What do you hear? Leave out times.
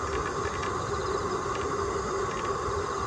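A steady mechanical hum over background noise, like a distant engine running, with faint soft clicks now and then.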